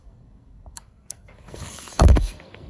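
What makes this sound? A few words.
motorcycle engine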